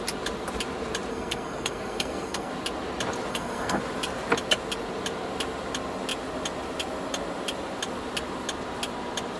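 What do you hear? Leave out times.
Steady road and engine noise heard from inside a moving car's cabin.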